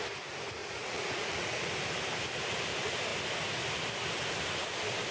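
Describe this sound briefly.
Steady rush of water from the Agua Azul waterfalls, mixed with wind buffeting the microphone.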